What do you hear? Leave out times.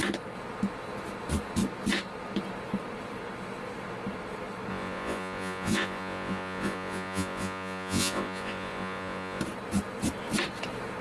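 Kitchen knife slicing white radish on a wooden cutting board.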